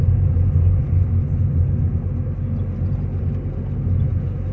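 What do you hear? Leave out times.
Car engine and road noise heard from inside the cabin while driving.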